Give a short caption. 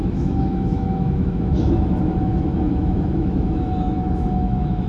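Passenger rail car running along the track, heard from inside.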